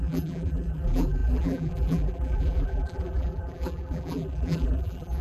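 Freight train's diesel locomotives passing close by: a steady low engine and rail rumble with repeated sharp clacks of wheels striking rail joints.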